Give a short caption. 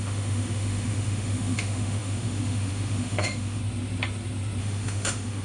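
Steady low mechanical hum over a glass pot of soup boiling on a gas burner.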